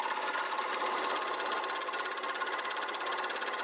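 Electric scroll saw running with a fast, even buzz from its reciprocating blade, cutting through a thin wooden strip at a 45-degree bevel.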